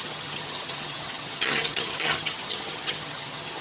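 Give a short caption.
A kitten's claws catching and raking on the sisal rope of a cat scratching post, making an irregular run of short, faint scratchy clicks.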